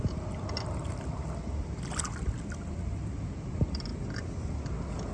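Water sloshing and gurgling against a small fishing boat's hull, with a low steady rumble, and a single sharp knock on the boat about three and a half seconds in.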